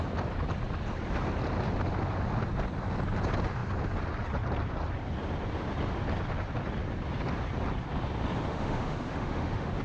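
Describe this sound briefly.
Wind buffeting the microphone of a moving Honda PCX 125 scooter's rider, over the low steady hum of the scooter's single-cylinder engine.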